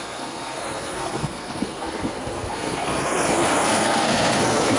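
Ocean surf at the shoreline: a wave swells and breaks, its rush growing louder toward the end, with wind buffeting the microphone. A person's voice cries out at the very end.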